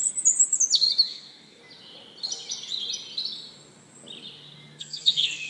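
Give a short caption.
Songbirds singing.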